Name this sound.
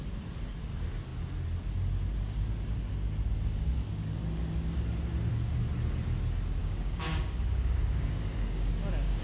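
vehicle horn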